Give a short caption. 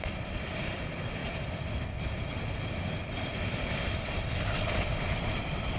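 Range Rover moving slowly over sand dunes: a steady rush of engine and tyre noise.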